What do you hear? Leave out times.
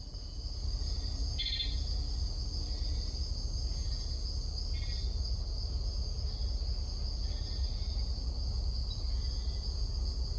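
Night-time insect chorus in the forest: a steady, high-pitched trill.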